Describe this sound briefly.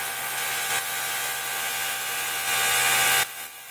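Steady motor whine from the clear-coat spraying setup's air supply.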